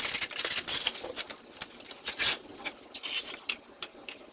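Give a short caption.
Hand sanding of a white-painted wooden board with a sheet of sandpaper.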